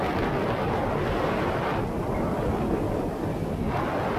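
Jet ski running at speed over choppy water, heard mostly as a steady rush of wind buffeting the bow-mounted camera's microphone. The rush drops back about one and a half seconds in and surges again near the end.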